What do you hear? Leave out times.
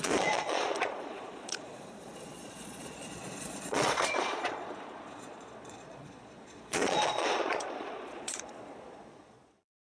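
Manurhin MR73 revolver firing .38 Special rounds slow-fire.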